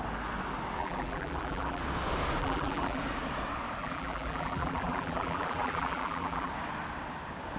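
Road traffic going past on a street: a steady rush of tyres and engines that swells as vehicles pass, loudest about two and a half seconds in.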